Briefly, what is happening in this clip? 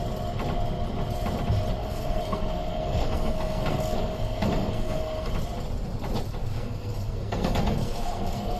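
Changi Airport Skytrain rubber-tyred people-mover car running along its concrete guideway, heard from inside the car.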